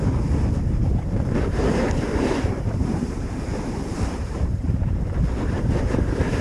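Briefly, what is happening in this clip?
Wind buffeting the action camera's microphone on a fast run down a ski slope, a steady low rumble. Over it come repeated scraping swells of edges cutting into packed snow at each turn.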